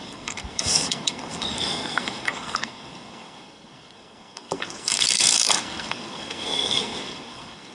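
Close handling noise: a few sharp clicks about a second in, then a brief, loud scraping rustle a little past the middle and a fainter one near the end, as the rod, reel and phone are moved.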